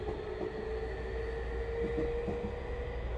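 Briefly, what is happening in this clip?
Interior running sound of a Tokyu 5000 series electric train: a steady low rumble from the wheels and bogies.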